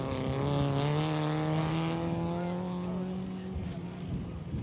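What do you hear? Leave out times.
Engines of several folkrace cars at full throttle on a dirt track, overlapping, their pitch climbing and dropping again and again as the drivers accelerate, lift and shift gear.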